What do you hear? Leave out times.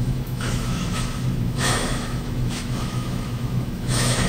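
A man breathing hard and winded between high-intensity intervals.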